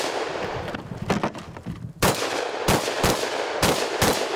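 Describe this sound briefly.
Mossberg 930 JM semi-automatic 12-gauge shotgun fired in rapid succession.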